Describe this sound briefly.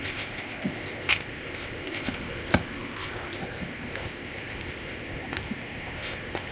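Pokémon trading cards being flipped through by hand one after another: quiet, scattered clicks and slides of card stock over a steady low hum.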